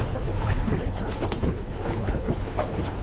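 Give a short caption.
A crowd of passengers walking and chatting as they board a ferry, with many footfalls on the deck and stairs. Underneath is the steady low hum of the moored ferry's engines.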